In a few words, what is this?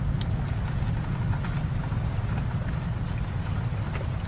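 rain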